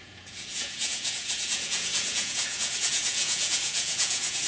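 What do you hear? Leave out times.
Paintbrush scrubbing paint onto canvas.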